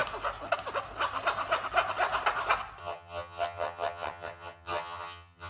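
A silicone spatula scraping and pressing mango puree through a stainless-steel mesh sieve in quick repeated strokes. The strokes are fainter in the second half.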